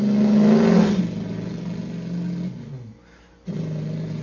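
A man imitating a vehicle engine with his voice. A steady droning tone drops in pitch about a second in and trails off by about three seconds, like a vehicle going past. After a short pause a lower steady drone starts up again.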